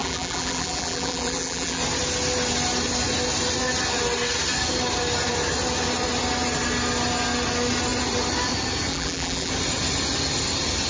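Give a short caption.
Woodmaster CNC curve-cutting saw running and cutting through a wooden block: a steady motor hum under the hiss of the blade in the wood.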